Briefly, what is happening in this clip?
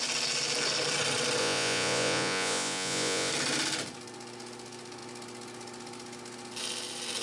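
Turning tool cutting into an epoxy resin and cassette tape blank spinning on a woodturning lathe: a loud, steady scraping noise over the lathe's running hum.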